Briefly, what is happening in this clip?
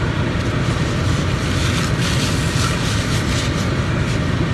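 Steady low hum of a parked car running, heard inside the cabin.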